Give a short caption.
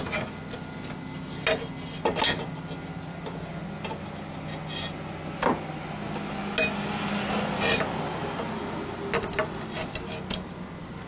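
Irregular light clicks and taps of wooden handle scales being handled and test-fitted against a machete's steel tang on a wooden workbench, some in quick clusters of several knocks.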